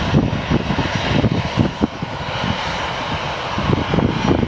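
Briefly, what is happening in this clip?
Boeing 737's CFM56 turbofan engines running at taxi power as the jet rolls past: a steady jet hiss with a thin high whine above it.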